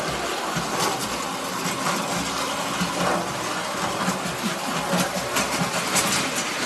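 Toy electric trolley running on tinplate track: its motor hums steadily while the wheels rattle over the rails, with scattered light clicks.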